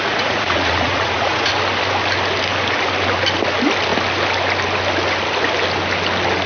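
A shallow creek running steadily over rocks and spilling over a small ledge into a pool, with a few faint ticks.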